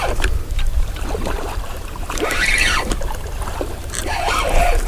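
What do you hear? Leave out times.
Spinning reel being cranked as a hooked blue catfish is brought to the bank.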